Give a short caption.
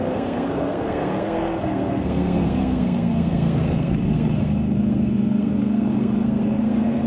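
Winged sprint car engine at racing speed, heard loud from a camera mounted on the car itself. Its pitch rises and falls as the driver lifts and gets back on the throttle round the oval.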